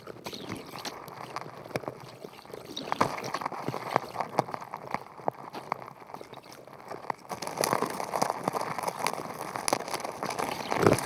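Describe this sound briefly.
Underwater sound heard through an action camera's housing.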